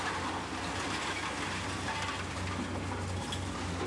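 Caterpillar 365C hydraulic excavator's diesel engine running steadily while its bucket scrapes through and crushes broken concrete demolition rubble, a dense crackling crunch over the engine hum.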